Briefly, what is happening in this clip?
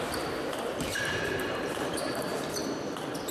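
Celluloid table tennis balls clicking off bats and the table in quick rallies, many hits ringing briefly with a high ping in a large hall.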